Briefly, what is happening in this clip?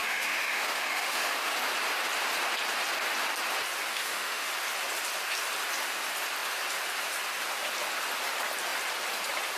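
Steady rain falling, with scattered sharp drips and small clicks through it.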